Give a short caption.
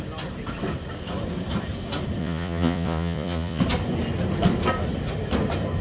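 BR Standard Class 4 2-6-0 steam locomotive rolling slowly past at close range.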